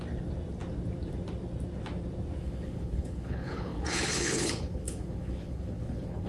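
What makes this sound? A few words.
eating utensils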